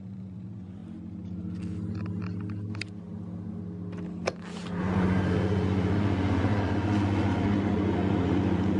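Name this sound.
engine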